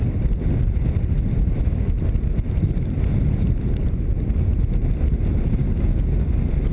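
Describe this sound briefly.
Loud, steady rush of airflow buffeting a helmet camera's microphone during a fast speed-riding flight.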